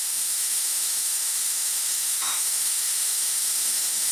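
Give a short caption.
Grated bottle gourd sizzling as it fries in butter in a metal pot, with a steady high hiss.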